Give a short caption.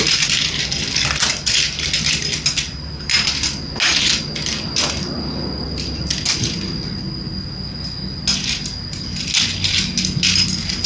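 Scissors cutting through lace fabric.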